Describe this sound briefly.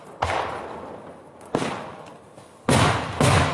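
Daytime aerial firework shells bursting with sharp bangs.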